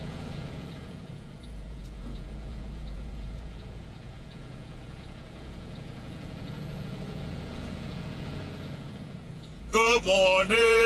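Truck engine and road noise heard from inside the cab, a steady low rumble while driving. A man starts talking about nine and a half seconds in.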